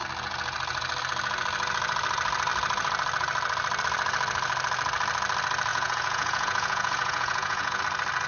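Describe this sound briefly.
Miniature twin-cylinder oscillating steam engine running on compressed air.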